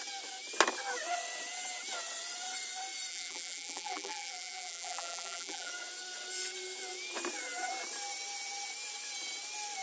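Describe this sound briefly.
Small handheld electric grinder with a sanding disc running against a welded steel hollow-section frame, its whine dipping and rising as it is pressed and moved along the metal.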